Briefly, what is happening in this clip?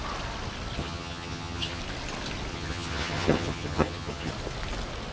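Steady hiss of light rain, with a few scattered sharper taps.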